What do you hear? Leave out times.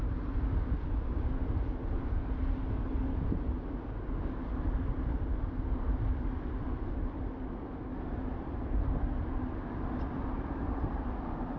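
Steady road and wind noise from a moving bicycle: air rushing over the handlebar-mounted microphone and tyres rolling on asphalt, with car traffic in the background.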